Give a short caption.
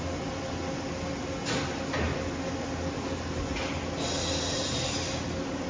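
Mori Seiki MH-63 horizontal machining center running under power: a steady hum with several held tones.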